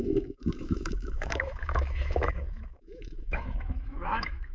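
A dog whining and barking in short stretches, broken off abruptly about half a second and three seconds in.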